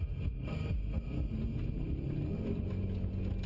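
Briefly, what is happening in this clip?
Subaru WRX's turbocharged flat-four engine heard from inside the cabin, revving up and falling back again and again as the car is driven hard through slides, over a steady low rumble from the drivetrain and tyres.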